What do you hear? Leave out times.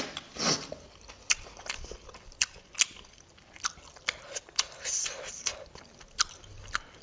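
Close-up mouth sounds of someone chewing a crunchy chaat of fried chips and crisp instant noodles, with many short sharp crunches.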